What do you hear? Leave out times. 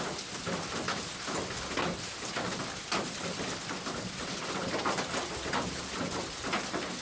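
Steady rain on a corrugated tin roof, with irregular sharp drop hits on the metal, and a bird calling through it.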